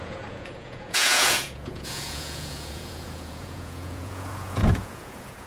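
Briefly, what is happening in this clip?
A heavy truck's engine idles with a low steady hum.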